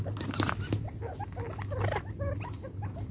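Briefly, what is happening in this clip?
Several spurfowl pecking seed from a jar and shuffling on gravel: irregular light ticks and scratchy rustles.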